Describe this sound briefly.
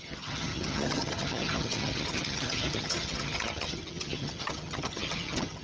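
Paper and cardboard rustling and tapping as old papers and maps in a cardboard box are flipped through by hand, over faint background voices.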